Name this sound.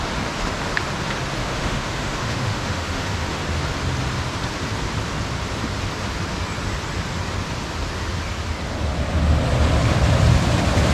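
stream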